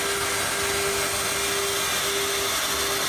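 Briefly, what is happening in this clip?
Automatic-loading CNC router cutting machine running: a steady high whine with a slight flutter rides over a continuous rushing machine noise.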